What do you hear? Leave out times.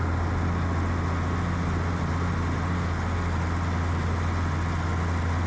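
John Deere 3650 tractor's six-cylinder diesel engine running steadily as it drives along a wet road, with a loud hiss of tyres and spray on the wet surface.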